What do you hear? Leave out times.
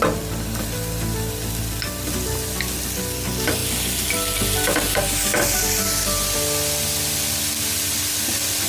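Chopped onion and ground beef sizzling in a hot nonstick frying pan, with a spatula scraping and tapping the pan as it is stirred.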